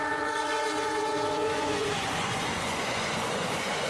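Diesel locomotive horn sounding one long chord of several tones for about two seconds as the train approaches. It then cuts off into the steady noise of the passenger coaches' wheels and bodies passing close by.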